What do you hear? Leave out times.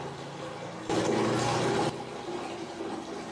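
Rushing water in abrupt bursts.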